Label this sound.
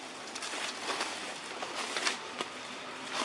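leaf rustling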